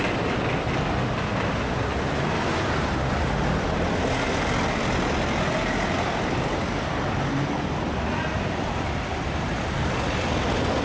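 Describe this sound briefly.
City street ambience: a steady rumble of road traffic with faint voices of passers-by.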